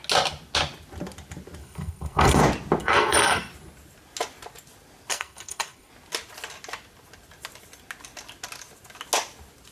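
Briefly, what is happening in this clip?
Scattered metal clicks and clatter as the slingbow's fishing reel and its mount are handled and tightened with a small wrench on a wooden tabletop.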